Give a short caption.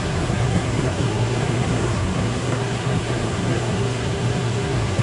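Inside a car of Atlanta airport's automated Plane Train people mover running steadily through its tunnel: an even low rumble and hum of the rubber-tyred car on its concrete guideway.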